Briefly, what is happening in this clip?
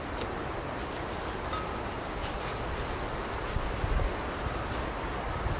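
Steady high-pitched insect chirring, cricket-like, over outdoor background noise.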